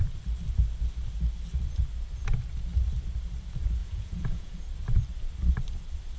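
Footsteps walking through dry field grass, picked up on a body-worn camera as irregular low thumps about one and a half a second, with light brushing and ticking, and one sharp click just after the start.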